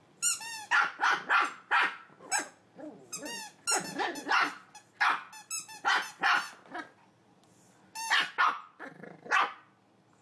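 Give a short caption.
Border terrier puppy barking in rapid runs of high-pitched yaps at a rubber squeaky toy.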